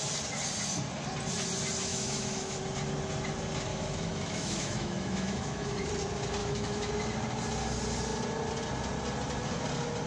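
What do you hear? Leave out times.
Cabin noise of a BKM-32102 trolleybus on the move.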